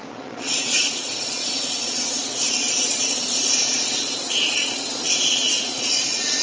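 A surgical high-speed burr runs while it cuts through the first metatarsal bone to make a minimally invasive bunion osteotomy. A high-pitched hiss that varies in strength comes in about half a second in and stops shortly before the end, over a steady low hum.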